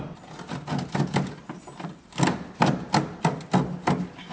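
Hand tools knocking and clicking against the front coil-spring suspension of an AMC Eagle while a lift kit is fitted: a run of sharp, uneven knocks, about two or three a second, with scraping between them.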